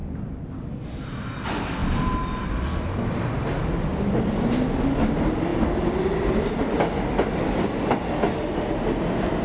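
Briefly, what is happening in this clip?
New York City subway train pulling out of the station. The traction motors' whine rises steadily in pitch as it accelerates, over loud rail noise with the clickety-clack of wheels crossing rail joints.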